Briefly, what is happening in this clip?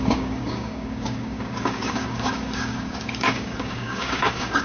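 Brown sugar being measured out.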